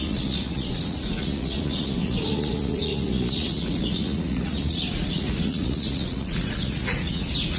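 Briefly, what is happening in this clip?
Birds chirping, a dense continuous chorus of quick high chirps, over a low steady background hum.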